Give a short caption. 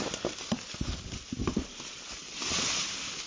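Irregular crunching and knocking.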